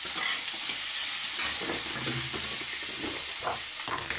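Flat metal spatula scraping and knocking against a metal kadai in irregular strokes as carrots, peas and potatoes are stirred, over a steady sizzle of the vegetables frying in oil. A sharp clack comes right at the start.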